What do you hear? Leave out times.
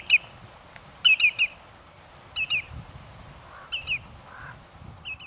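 Lesser yellowlegs calling.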